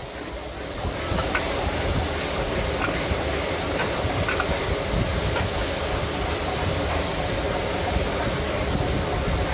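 Chopped garlic and fermented soybean paste sizzling in hot oil in a large steel wok, stirred with a metal ladle that scrapes and taps the pan now and then. The sizzle grows louder about half a second in.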